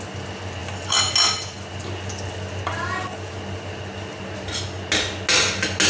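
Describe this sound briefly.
Cooking utensils stirring in a stainless steel wok: a spatula and spoon scraping and knocking against the pan as salted egg yolk is fried with curry leaves.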